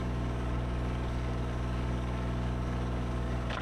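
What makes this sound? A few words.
excavator engine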